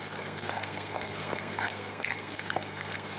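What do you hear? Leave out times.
A cat licking soft ice cream from a wafer cone.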